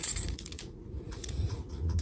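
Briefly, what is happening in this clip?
Clear cellophane packaging crinkling and crackling in the hands, with a run of small clicks.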